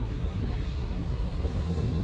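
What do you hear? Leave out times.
Steady wind rush and tyre noise from a car driving along the road, with wind buffeting the microphone.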